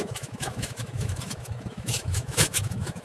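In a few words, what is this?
metalworking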